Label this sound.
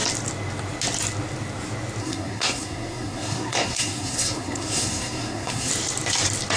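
chicken in marinade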